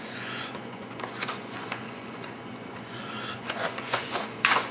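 MRE entree pouch crinkling and rustling as the chicken with salsa is squeezed out of it onto the rice, with scattered small clicks and a few louder crackles about four seconds in.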